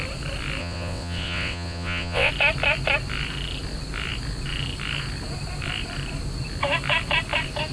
Taomi Ln., Puli Township - Night hamlet
Frogs chirping, Night hamlet, Insects called
Puli Township, 桃米巷9-3號, 10 August